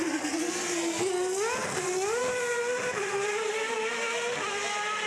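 Superleague Formula race car's V12 engine accelerating hard through the gears. The note climbs, then drops back at each upshift.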